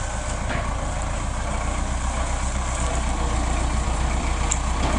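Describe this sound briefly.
Tractor diesel engine running steadily under load while pulling a disc plough through dry ground.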